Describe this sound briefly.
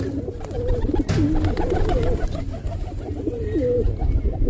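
Birds calling.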